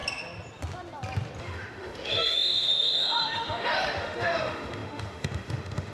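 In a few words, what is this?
referee whistle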